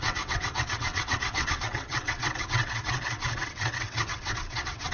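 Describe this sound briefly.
A hand-held abrasive block scrubbed rapidly back and forth along a rusty steel knife blade, scouring off heavy rust. The scrubbing runs in quick even strokes.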